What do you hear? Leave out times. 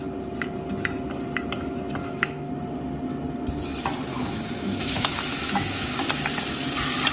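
Chunks of raw pork sizzling as they sear in hot oil in an enamelled cast-iron pot, with a wooden spatula clacking against the pot as they are stirred.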